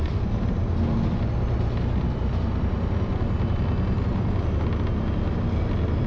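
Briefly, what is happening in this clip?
City transit bus heard from inside the cabin: steady low engine and road rumble.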